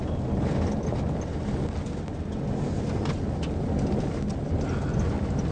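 Cabin noise of a vehicle driving on a dirt road: a steady low rumble of tyres and suspension over the rough, gravelly surface, with a few sharp ticks, typical of stones or rattles.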